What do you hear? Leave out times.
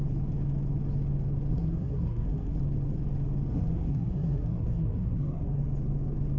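Scania OmniCity city bus engine idling, heard from inside the passenger cabin: a steady low hum that neither rises nor falls.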